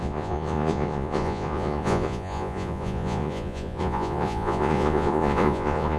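Steam engine running in a parade, a rapid mechanical clatter of knocks over a low rumble. A faint steady whistle-like tone joins about two-thirds of the way through.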